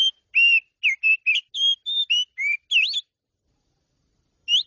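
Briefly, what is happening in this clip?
Oriental magpie-robin singing.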